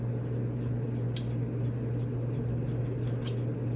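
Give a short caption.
Steady low electrical hum with a few faint clicks while a soldering iron melts solder onto a stepper-motor pin on a circuit board.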